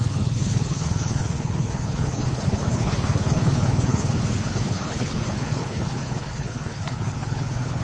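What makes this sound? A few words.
rumble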